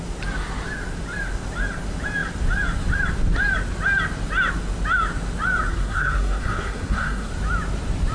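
A crow cawing in a fast, steady series, about two caws a second, growing fainter and stopping near the end.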